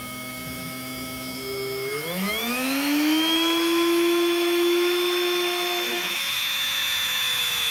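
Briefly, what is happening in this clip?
Genmitsu brushed DC spindle motor running on a PWM speed controller.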